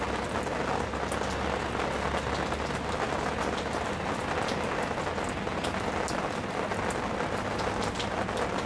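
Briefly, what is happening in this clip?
Steady rain falling, a continuous patter with many scattered sharp drop ticks.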